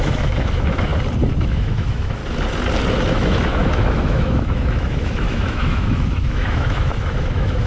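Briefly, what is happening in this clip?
Mountain bike rolling fast down a dirt trail: wind buffeting the camera microphone over the steady rumble of tyres on the ground.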